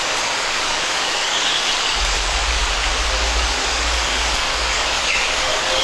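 Tropical rainforest ambience: a steady, dense hiss with a few short high chirps. A low rumble comes in about two seconds in and stops about five seconds in.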